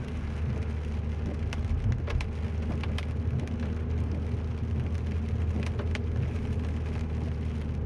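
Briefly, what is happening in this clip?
Car driving on a wet road, heard from inside the cabin: steady engine drone and tyre hiss on the wet surface, with a few sharp ticks and taps.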